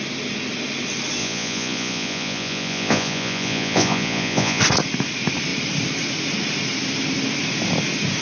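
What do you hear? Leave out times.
Automatic tunnel car wash heard from inside the car: a steady rush of water spray over a low machine hum, growing slowly louder.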